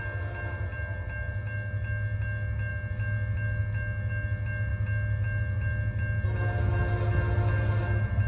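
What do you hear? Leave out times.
Diesel freight train approaching a grade crossing: the lead locomotive's air horn sounds the crossing signal as a series of blasts, long ones with shorter ones between, over the locomotives' rumble as it grows louder.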